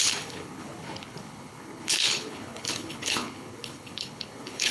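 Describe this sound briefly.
Ragdoll kittens mewing.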